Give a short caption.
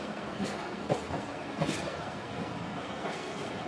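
Passenger train coach running along the track, a steady rumble with irregular wheel clicks and knocks on the rails, heard from the coach's open doorway.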